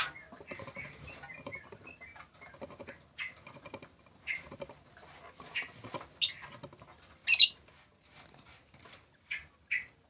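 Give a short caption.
Lovebirds disturbed in a wooden nest box.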